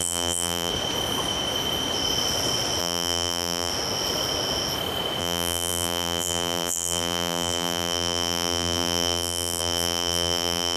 Pedra Bonira, Rio de Janeiro - Small wood at night close to Rio de Janeiro (on the way to Pedra Bonita)
On the way to Pedra Bonita, very close from Rio de Janeiro, the night is arriving, some crickets and a light wind in the trees (with some squeaking wood). A few birds sometimes. Recorded by a MS Setup Schoeps CCM41+CCM8 in Cinela Zephyx Windscreen. Recorder Sound Devices 633.